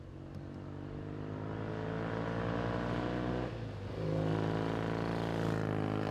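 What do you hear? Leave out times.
1965 BSA Lightning 650's parallel-twin engine accelerating hard.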